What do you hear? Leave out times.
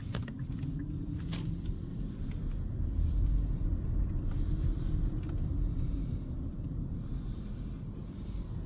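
Low rumble of a vehicle in motion, heard from on board, with road and wind noise.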